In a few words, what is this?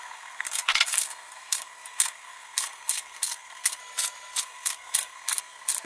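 plastic bag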